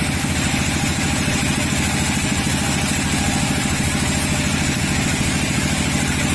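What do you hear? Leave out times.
Sawmill log band saw running steadily, its blade ripping lengthwise through a dry teak log: a constant low machine drone with an even hiss of the cut.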